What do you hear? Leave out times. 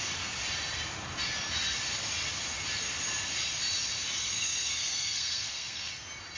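Norfolk Southern freight train rolling past, its steel wheels on the rails giving a steady rumble with a constant high-pitched wheel squeal.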